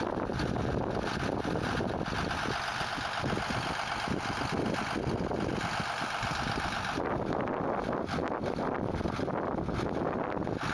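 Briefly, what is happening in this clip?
Case 2090 tractor's diesel engine running steadily under load while pulling a field cultivator through the soil, with wind buffeting the microphone.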